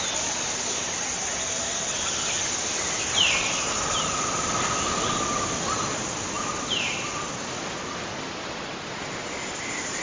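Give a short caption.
Tropical night jungle ambience: a steady high-pitched insect drone with scattered bird chirps and short calls.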